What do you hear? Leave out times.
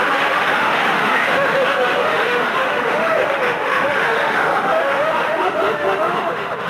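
Sitcom studio audience laughing.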